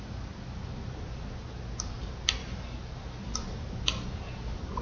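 Four faint, sharp computer mouse clicks, in two pairs about half a second apart, over a low room hum.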